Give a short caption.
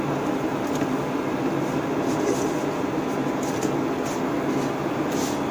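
Steady fan hum.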